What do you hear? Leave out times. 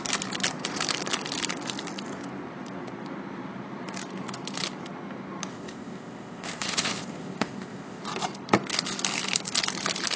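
Thin clear plastic packaging bag crinkling as hands handle a bagged plush toy, in irregular bursts of rustles and crackles.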